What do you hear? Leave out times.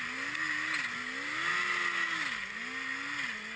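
Turbocharged snowmobile engine under hard throttle, its pitch rising and falling again and again as the rider works the throttle.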